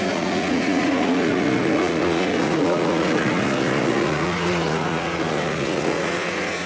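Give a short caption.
Dirt bike engines at a motocross race revving up and down, their pitch rising and falling continuously as the riders work through deep mud.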